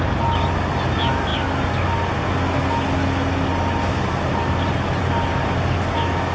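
Steady low engine rumble from a large container ship and its pilot boat passing close, under a short high beep that repeats about twice a second.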